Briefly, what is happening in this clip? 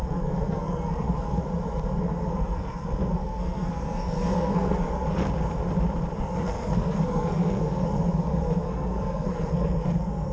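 Steady wind roar and tyre rumble from a fast downhill ride on asphalt, buffeting the action camera's microphone without letup.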